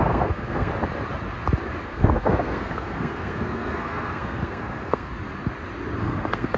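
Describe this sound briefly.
Hurricane wind gusting with torrential rain. The gusts buffet the microphone in uneven surges under a steady rushing roar.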